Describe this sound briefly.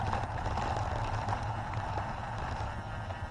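Mountain bike descending a loose, rocky gravel trail: tyres rolling and crunching over stones and the bike rattling, with a steady low rumble and occasional sharp knocks as it hits rocks.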